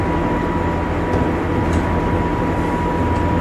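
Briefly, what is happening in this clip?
JR West 201 series electric commuter train running, heard from inside the car: a steady low rumble with a constant high tone and occasional light clicks.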